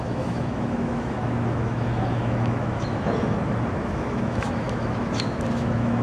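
A steady low hum under outdoor background noise, with a few faint high chirps and a few sharp clicks in the second half.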